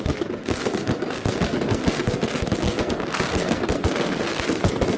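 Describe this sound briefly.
A 100-shot Jorge Nemezis category 3 (F3) firework battery firing: a rapid, almost unbroken stream of loud shots and bursts, with two short lulls.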